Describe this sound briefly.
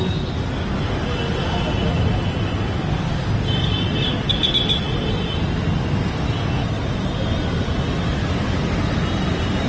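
City street traffic: a steady rumble of passing cars and auto-rickshaws.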